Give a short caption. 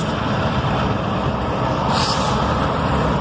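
Diesel freight locomotives and their train of hopper cars rumbling past, mixed with highway traffic and wind buffeting the microphone.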